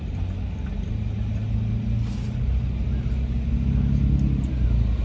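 Low vehicle engine rumble with a pitched hum that swells from about a second in and eases off near the end.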